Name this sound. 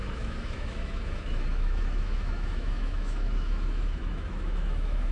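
vehicle engine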